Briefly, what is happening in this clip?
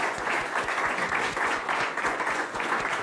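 Audience applauding, many hands clapping in a steady, even patter.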